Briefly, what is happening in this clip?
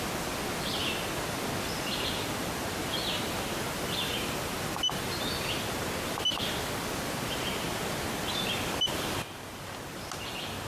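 Trail camera being set up by hand.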